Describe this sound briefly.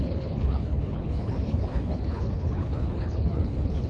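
Birds giving a run of short, repeated calls over a steady low outdoor rumble.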